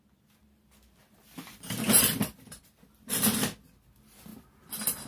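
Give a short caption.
Handling noise as a camouflage-padded swivel shooting seat is grabbed and moved.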